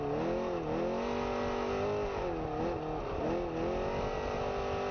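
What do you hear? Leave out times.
Trophy truck's engine at race pace, heard from inside the cab: the revs climb and fall again and again as the throttle is lifted and reapplied.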